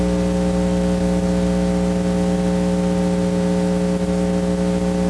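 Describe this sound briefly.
Steady electrical buzz with a stack of overtones, typical of hum on a videotape's audio track.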